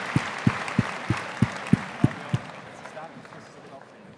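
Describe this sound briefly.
A large audience applauding.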